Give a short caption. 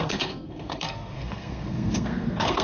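Aluminum ladder being climbed down and handled: irregular metal clanks and knocks with a couple of longer scrapes, over a steady low rumble.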